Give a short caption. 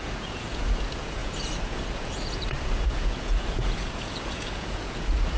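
Outdoor riverside ambience: an uneven low rumble of wind on the microphone, faint high chirps, and three sharp clicks.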